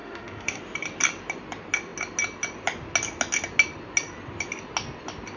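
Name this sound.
spoon and bowl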